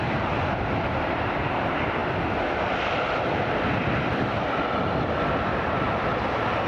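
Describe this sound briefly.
GE90 turbofan engines of a Boeing 777-300ER running at low taxi thrust.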